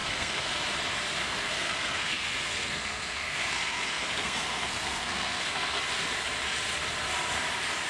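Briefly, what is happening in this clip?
Union Pacific 844, a 4-8-4 Northern steam locomotive, getting under way: a few irregular exhaust beats.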